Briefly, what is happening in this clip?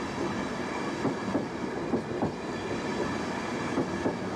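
A rake of Mark 4 coaches running past at platform level: a steady rumble with wheels clicking over rail joints at uneven intervals.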